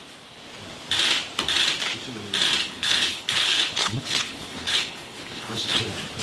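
Rustling of ceremonial robes and light clicking as hands reach into a small wooden box: about a dozen short, uneven bursts starting about a second in.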